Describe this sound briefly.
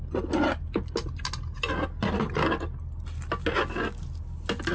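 Close-up eating sounds: a bite of rice wrapped in dried laver being chewed.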